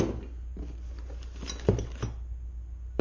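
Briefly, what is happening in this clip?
Winch kit parts and bagged hardware being handled in a cardboard box: a string of sharp clinks and knocks.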